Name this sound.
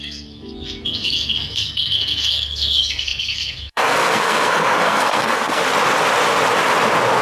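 birds and waves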